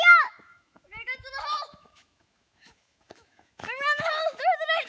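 A young child's high-pitched voice calling out three times, with pauses between, in no words the transcript could catch.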